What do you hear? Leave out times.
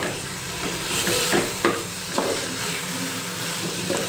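Brinjal, tomato, onion and ginger-garlic paste sizzling in oil in an aluminium pot while a metal spoon stirs them. The spoon knocks and scrapes against the pot a few times.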